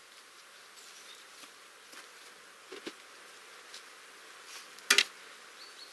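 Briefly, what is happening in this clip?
Scattered footsteps, knocks and rustling of a person moving about and handling gear.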